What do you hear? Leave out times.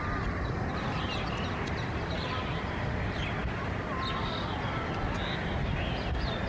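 Outdoor city ambience.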